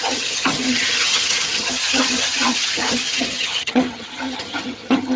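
Coarse onion, garlic, ginger and tomato masala frying in hot oil in a kadhai, sizzling while a wooden spatula stirs and scrapes it, with scattered knocks of the spatula against the pan. The sizzle grows quieter about four seconds in, leaving mostly the spatula's scrapes and knocks.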